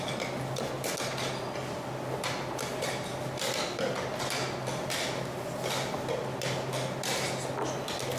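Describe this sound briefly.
Irregular sharp clicks of wooden chess pieces being set down and chess clock buttons being pressed in blitz play, over a steady low hum.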